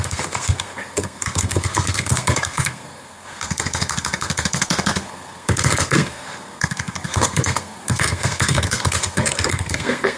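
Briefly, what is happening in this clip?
Typing on a computer keyboard: quick runs of key clicks broken by short pauses, fairly quiet.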